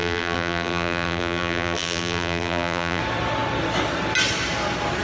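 Pair of 8 kg kettlebells clinking during repeated double jerks: three sharp metallic clinks about two seconds apart, the last the loudest, over a steady background hum.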